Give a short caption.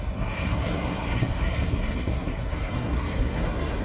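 Jet airliner taking off and climbing out at close range, its engines at takeoff power: a loud, steady roar with a high whine that slowly falls in pitch.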